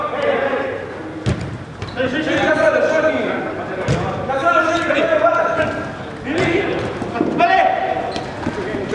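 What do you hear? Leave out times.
Players' voices shouting and calling during an indoor five-a-side football match in a large hall, with several sharp thuds of the ball being kicked.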